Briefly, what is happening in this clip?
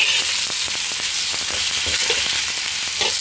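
Marinated beef and garlic sizzling in a hot wok while being stir-fried, a metal spatula scraping and clacking against the wok.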